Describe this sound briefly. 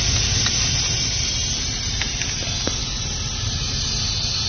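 Steady hiss of compressed air flowing through an air chuck into a truck's rear dual tyre as it is inflated.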